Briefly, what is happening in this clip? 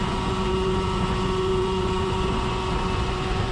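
Beta RR50's 50cc two-stroke engine running hard at speed with its rev limiter disconnected, over wind rush on the microphone.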